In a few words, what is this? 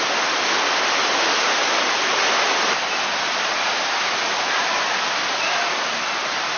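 rushing water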